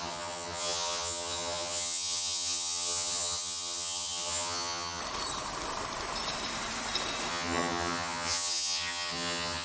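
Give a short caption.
Automatic double-sided bottle labeling machine running: conveyor, rotary bottle table and label applicators give a steady hissing machine noise, with a thin high-pitched whine that comes and goes.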